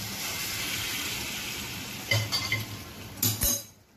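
Chickpea curry in a kadhai hissing and bubbling as hot water is poured in over a high flame. The hiss slowly dies down, and a steel pot knocks twice on the pan, about two and three and a half seconds in.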